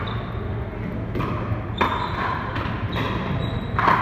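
Pickleball rally: paddles striking the hard plastic ball, about five sharp pocks a half-second to a second apart, the loudest near the end, each echoing briefly in the hall.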